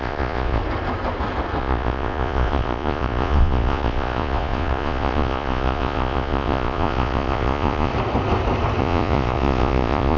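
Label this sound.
steam locomotive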